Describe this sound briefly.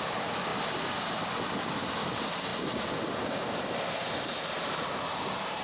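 Boeing 737 jet engines running at taxi power as the airliner pulls away from its stand, with a steady high whine over the engine noise.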